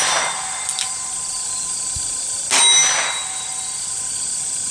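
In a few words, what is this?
revolver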